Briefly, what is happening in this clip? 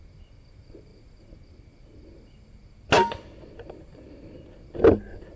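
Scoped air rifle firing at a flying fox.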